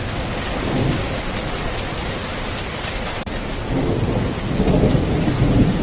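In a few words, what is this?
thunderstorm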